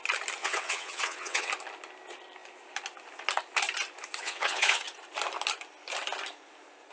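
Plastic bag crinkling, with irregular light clicks of plastic model-kit sprues being handled.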